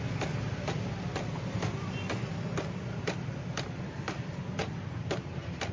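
A steady low machine hum with sharp clicks at an even pace of about two a second.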